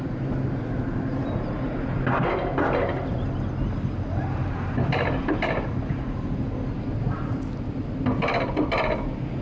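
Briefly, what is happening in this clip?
Wiegand alpine coaster sled rolling along its steel track.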